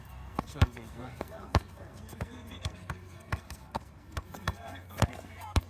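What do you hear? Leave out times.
Basketball being dribbled on an asphalt court.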